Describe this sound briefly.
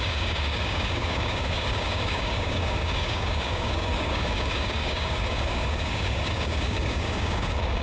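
Freefall wind rushing past a helmet-mounted camera during a skydive: a loud, steady rush with a deep rumble underneath.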